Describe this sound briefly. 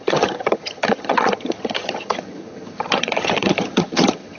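Heavy plastic storage totes and a toolbox being lifted, opened and set down: irregular knocks, scrapes and clatters, with two sharp bangs among them.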